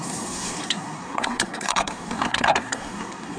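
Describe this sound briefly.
Irregular metal clicks, rattles and knocks as the hand crank and metal fittings of an antique Singer 66K sewing machine and its wooden cabinet are handled.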